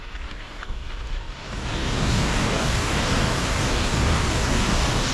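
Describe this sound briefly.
Water pouring over a canal weir.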